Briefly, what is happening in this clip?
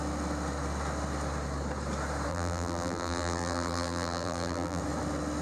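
Scat Trak 1700C skid steer's Perkins four-cylinder diesel engine running at a steady speed.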